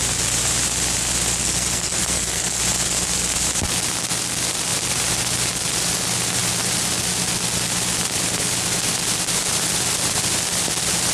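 Steady hiss from a silent film soundtrack, with a low mains hum under it. A sharp click comes about three and a half seconds in, where the deepest part of the hum drops away, and a few faint ticks and one more click follow near the end.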